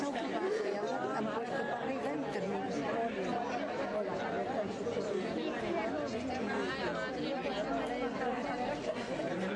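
Many people talking at once: a steady, overlapping chatter of voices in a small crowd, with no single speaker standing out.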